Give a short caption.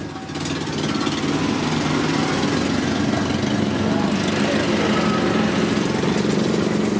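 Road vehicle engines running and passing.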